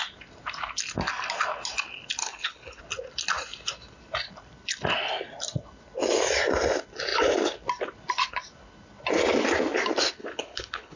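Close-miked eating of spicy instant ramen noodles: wet chewing and mouth clicks throughout, with two longer slurps about six and nine seconds in.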